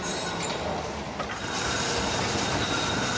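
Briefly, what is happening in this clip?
Tram wheels squealing on tight curves of street track, over the steady rumble of the trams rolling on the rails.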